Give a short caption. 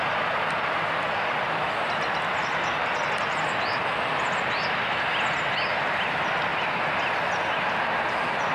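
Airbus A321 jet engines at low taxi power, heard from a distance as a steady, even rush. Short, faint bird chirps sound over it now and then.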